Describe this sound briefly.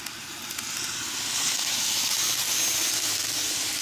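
Greenmax N-gauge Tobu 6050 series four-car model train running on TOMIX superelevated track: a steady crackling hiss of small wheels on rails and running gear.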